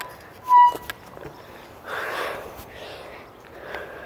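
Playground spinner squeaking twice, two short high squeaks about a second apart as it starts to turn, followed by a soft rush of noise.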